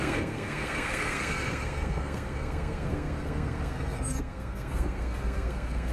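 Steady engine and road noise heard from inside the cab of a vehicle cruising on a highway: a deep, constant low drone under a broad rush of tyre and wind noise.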